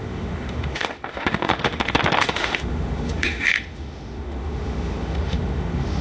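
Food packaging crackling and rustling for about two seconds as a delivered meal is unpacked, followed by two sharp clicks, like a container or lid knocking against the table or plate.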